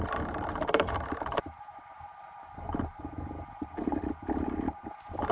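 Fine 0000 steel wool scrubbing over the steel lever of a Henry .22 lever-action rifle, with irregular scratchy strokes and a brief lull about one and a half seconds in. The lever has been boiled so the rust turns to black oxide, and this rubbing is the carding that polishes it off.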